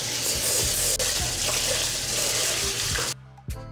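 Kitchen faucet water running and splashing into a rice cooker pot as rice is washed by hand. It stops abruptly a little over three seconds in.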